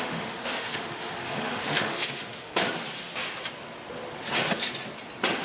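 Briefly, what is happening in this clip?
Factory noise from stainless steel kitchen sink production.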